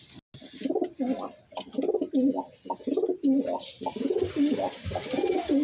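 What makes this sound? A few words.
pigeon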